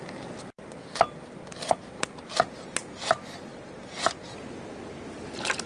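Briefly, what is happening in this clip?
Knife chopping against wood.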